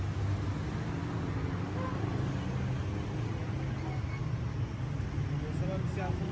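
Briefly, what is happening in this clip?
City street traffic noise: cars and motorbikes running along the road, heard as a steady low din.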